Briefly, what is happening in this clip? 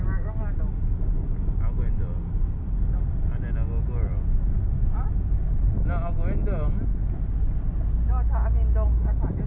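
A car driving slowly, with a loud, steady low rumble of wind and road noise on the phone's microphone inside the cabin. Indistinct voices come through faintly several times.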